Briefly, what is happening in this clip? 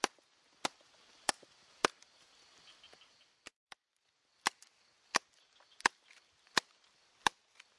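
A machete chopping a hard branch of firewood.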